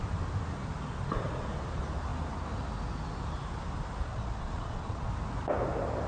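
A golf putter striking a ball once, a single sharp click with a short ring about five and a half seconds in, over a steady low outdoor rumble.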